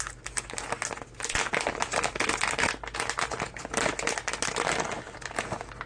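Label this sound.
plastic bag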